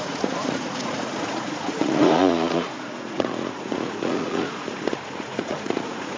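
Trials motorcycle engine revving in short blips. The loudest is a rising and falling rev about one and a half seconds in. A few sharp knocks follow in the later part.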